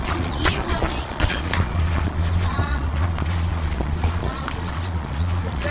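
Footsteps walking across a grass lawn, picked up by a phone microphone with a steady low rumble and scattered faint clicks.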